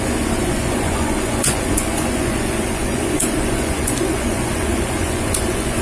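Plastic latches of a Moto One Vision's inner plastic cover clicking free as a plastic spudger pries around its edge: three sharp clicks spaced roughly two seconds apart, with a few fainter ticks between, over a steady low hum.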